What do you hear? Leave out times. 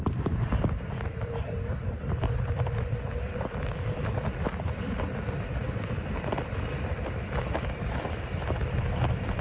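Cabin noise of a 1990s city bus driving at road speed: a deep, steady engine and road rumble with a faint steady whine, and frequent rattles and knocks from the body and fittings.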